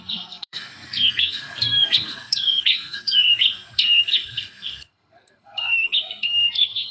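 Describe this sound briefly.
Caged prenjak tamu singing.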